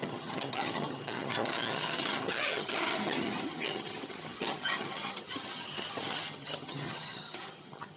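Electric hospital bed motor humming steadily as the head of the bed is raised, stopping about two seconds in. Then bedding and a gown rustle, with light clicks and knocks as they are handled.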